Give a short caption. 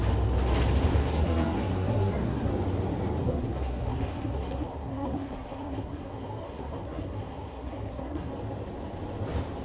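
Iveco Urbanway 12 Hybrid city bus pulling away from a stop, heard from inside.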